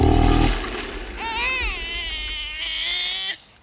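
A short, loud burst of vehicle noise from outside, followed from about one and a half seconds in by a baby crying in wavering wails for about two seconds, woken by the noise.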